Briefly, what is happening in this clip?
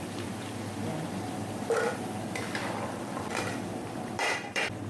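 Stainless steel slotted ladle scraping and clinking against a frying pan as fried banana slices are scooped out of the oil. There are a few sharp knocks.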